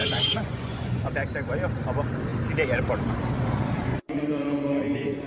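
Road noise and rumble from a moving open rickshaw, with a man talking over it. About four seconds in it cuts off abruptly to a quieter indoor hall where a man's voice continues.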